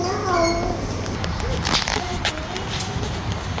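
A toddler's short, high-pitched, wordless vocal sounds: one gliding cry near the start and a shorter one past the middle. A few sharp clicks come about two seconds in.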